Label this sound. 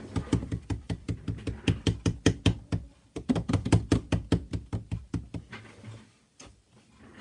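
knocking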